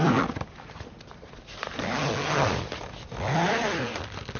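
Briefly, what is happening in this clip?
Zipper being drawn along an annex draught skirt in three long pulls, joining the skirt to the annex base.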